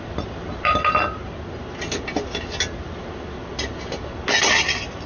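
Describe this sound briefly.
Steel clanks as an ingot mold and the lid of a homemade metal-melting furnace are handled and set down on concrete.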